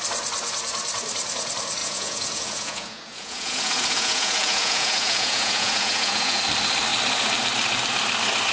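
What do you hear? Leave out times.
Bowl gouge cutting inside a large, thin-walled green poplar bowl as it spins on a wood lathe: a loud, steady hiss of wet wood peeling off in long shavings.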